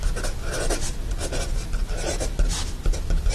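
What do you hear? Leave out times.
Mechanical pencil writing on lined notebook paper.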